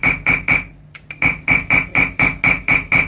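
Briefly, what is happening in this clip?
Chasing hammer tapping a steel chasing tool on 0.6 mm copper sheet set in chaser's pitch.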